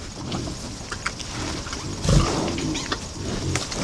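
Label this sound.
wild boar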